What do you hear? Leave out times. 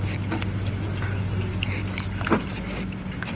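Scattered light clicks of a ceramic soup spoon against a ramen bowl, over a steady low electrical hum and room noise.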